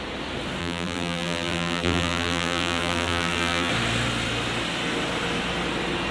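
Tokyo Metro Tozai Line 05 series electric train pulling out of the station, its motors giving a low hum that rises gently in pitch as it picks up speed.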